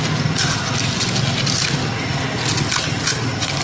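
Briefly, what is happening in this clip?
Outdoor ambience.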